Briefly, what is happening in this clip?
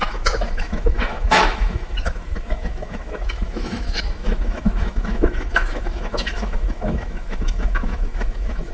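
Close-miked eating of a frozen ice cream bar.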